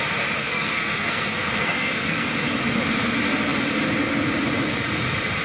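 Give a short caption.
Turbofan engines of two small business jets taxiing at low power, a steady jet whine over rushing noise. The nearer one is a Cessna Citation CJ2+ with twin Williams FJ44-3A turbofans.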